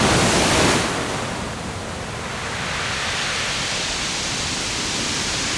Sound of the waves
Zoom H6 +Rode NT4